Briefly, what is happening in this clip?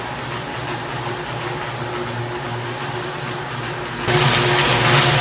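A rotary floor machine runs steadily, its motor humming while the pad scrubs stripping solution over wet vinyl composition tile, taking the old wax off.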